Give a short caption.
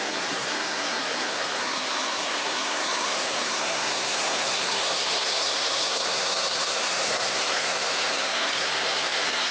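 Shallow stream water rushing and splashing over a low line of stacked stones, a steady, even rush.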